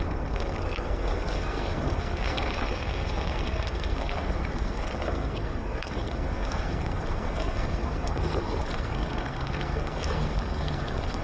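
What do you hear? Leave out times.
Steady low rumble and hiss of waterside background noise, broken by three short sharp clicks.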